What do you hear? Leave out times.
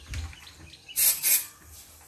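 Small birds chirping outside while a gloved hand wipes a window pane, with faint knocks.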